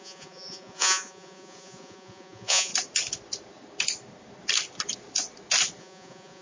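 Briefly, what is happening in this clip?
Irregular keystrokes on a computer keyboard.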